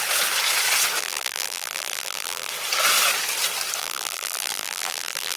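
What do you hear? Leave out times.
Leaves and undergrowth rustling with many small crackles and clicks.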